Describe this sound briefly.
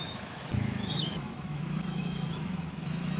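Road traffic heard from inside a car in slow town traffic.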